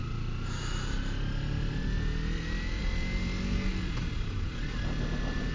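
Motorcycle engine accelerating, its pitch rising steadily for about four seconds and then levelling off, over a low wind rumble on the microphone.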